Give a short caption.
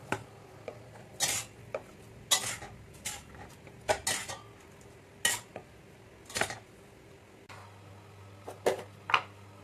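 Cookware clattering: a stainless steel pot and a plastic colander knocked and handled as boiled spaghetti is drained and moved, giving about a dozen sharp clinks and knocks at irregular intervals.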